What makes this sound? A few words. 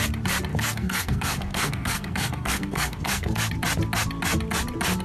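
spray bottle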